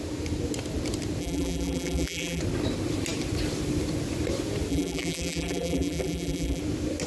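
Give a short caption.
Scattered small metallic clicks and taps as circlip pliers and a screwdriver work at a stiff retaining clip on a motorcycle engine's balancer-shaft gear.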